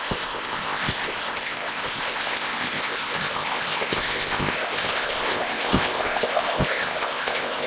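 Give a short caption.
Creek water flowing steadily over rocks, with short low thumps mixed in.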